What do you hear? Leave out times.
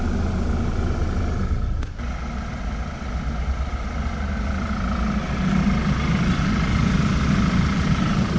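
2012 Audi A4 quattro's petrol engine running steadily, heard close up, with a wavering high whine over a low hum.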